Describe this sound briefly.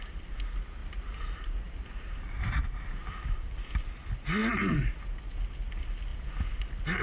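Mountain bike riding a gravel forest singletrack: a steady low rumble of tyres and wind on the camera mic.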